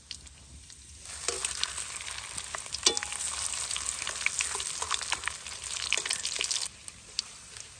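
Whole spices, bay leaves and dried red chillies, frying in hot oil in a steel karahi over a wood fire: the sizzle starts about one and a half seconds in and falls away near the end. A metal spatula clicks and scrapes against the pan as it stirs.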